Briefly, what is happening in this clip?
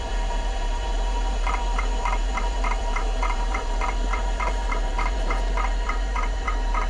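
Kalok KL343 Octagon IDE hard drive running a surface scan.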